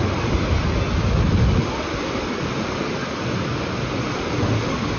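Wave pool waves washing and breaking in a steady rush, with a louder low rumble from about half a second to two seconds in.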